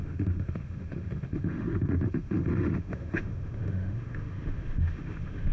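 Muffled thumps and a low rumble from a helmet-mounted camera as its wearer walks, the strongest few about one and a half to three seconds in.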